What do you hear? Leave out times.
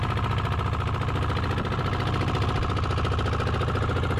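Fishing boat's engine running at a steady speed while trolling, a continuous low chugging drone, with water rushing along the hull.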